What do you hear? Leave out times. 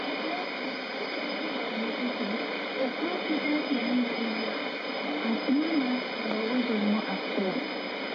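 Trans World Radio shortwave broadcast on 11635 kHz heard through a communications receiver: a voice sunk in steady hiss and static, with a thin steady high whistle.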